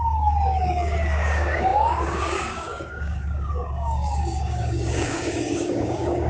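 A siren wailing in one slow sweep, falling, rising and falling again over about five seconds, above the low rumble of road traffic. A vehicle engine grows louder near the end.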